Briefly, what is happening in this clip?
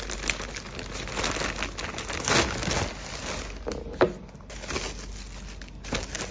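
Plastic takeaway packaging crinkling and rustling in irregular bursts as food containers, cutlery packs and cling film are handled and unwrapped, with many small clicks and knocks.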